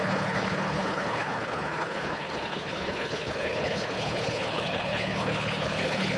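Engines running steadily at low speed close by, first a farm tractor pulling a wagon, then a van, as they roll slowly past.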